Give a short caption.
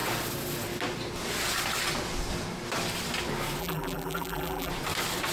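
Metal sheet pans of dough clattering and knocking on a stainless steel counter and sliding into an oven, over a steady hum of kitchen equipment.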